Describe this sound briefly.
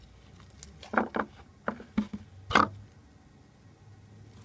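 Slime being pulled apart by hand and dropped into a plastic tub.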